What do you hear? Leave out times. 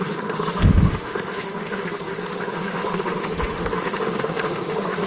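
Chili casserole bubbling steadily in an open electric pressure cooker on the sauté setting, heating to melt the cheese on top.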